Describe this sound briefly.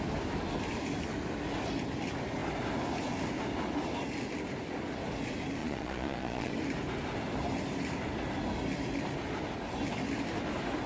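Freight train cars rolling past close by.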